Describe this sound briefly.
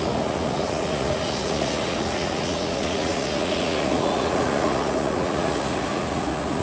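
Boeing 737-800 jet engines running at taxi power as the airliner rolls past.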